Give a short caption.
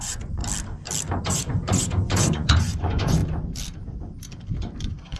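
Hand ratchet wrench clicking as a replacement shear bolt is tightened.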